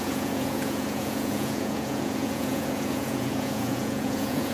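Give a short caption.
Chicken pieces in soy sauce and vinegar sizzling and bubbling steadily in a non-stick pan over a gas flame, with a constant low hum underneath.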